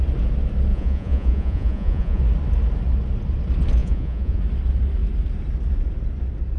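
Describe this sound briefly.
Inside a vehicle driving off-road over a sandy desert track: a loud, steady low rumble of engine and tyres on sand.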